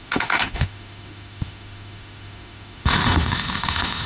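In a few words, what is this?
record player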